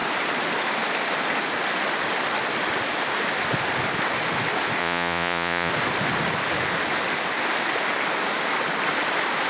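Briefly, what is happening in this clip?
Mountain stream rushing steadily over rocks through shallow riffles.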